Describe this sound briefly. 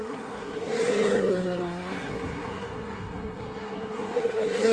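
Can-Am Maverick X3 side-by-side's three-cylinder engine held at high, nearly steady revs while it spins donuts, its tires squealing and smoking on asphalt.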